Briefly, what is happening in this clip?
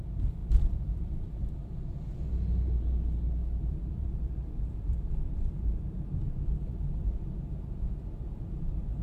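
Low, steady rumble of a car driving slowly, with engine and road noise heard from inside the cabin.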